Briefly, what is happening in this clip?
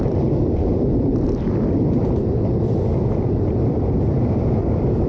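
Steady rush of wind and road noise on the microphone of a motorbike riding at about 75–80 km/h.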